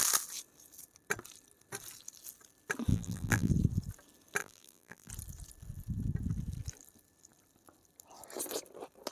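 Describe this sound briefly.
Close-miked eating sounds: chewing and crunching mouthfuls, with wet squelching of rice being mixed by hand with curry on a steel plate.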